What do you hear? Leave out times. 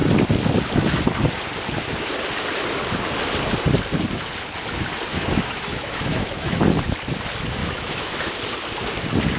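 Steady rush of sea water along a sailing catamaran's hulls, with irregular gusts of wind buffeting the microphone.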